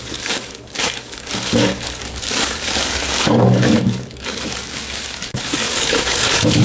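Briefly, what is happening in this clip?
Packaging crinkling and rustling as it is handled.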